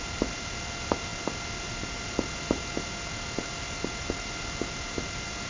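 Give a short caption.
Felt-tip marker writing on a whiteboard.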